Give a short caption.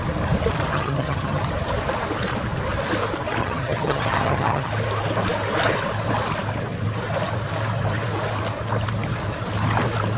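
Harbour ambience: a vessel's engine droning low and steady, with water noise and wind gusting on the microphone.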